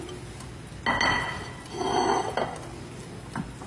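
A plate set down on the counter with one sharp, ringing clink about a second in, followed by a softer clatter around two seconds in as it is shifted into place.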